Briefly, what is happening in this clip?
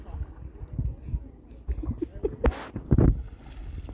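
Lake water splashing and sloshing as a swimmer moves, stands up and wades in the shallows, over an uneven low rumble. A few sharp knocks stand out.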